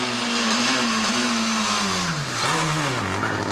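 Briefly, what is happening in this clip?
Ford rally car engine revving hard at high rpm.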